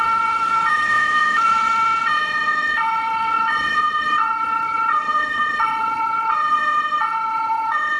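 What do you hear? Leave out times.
Two-tone German emergency sirens (Martinshorn) on fire engines, at least two sounding at once at different pitches so their alternating high-low notes overlap out of step.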